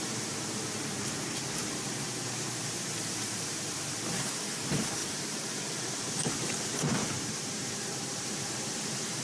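Cabin noise of a Toyota Prado 4WD driving slowly on a rough dirt track: a steady low engine and tyre hum, with a few knocks and rattles as the vehicle jolts over bumps, the loudest about six and a half seconds in.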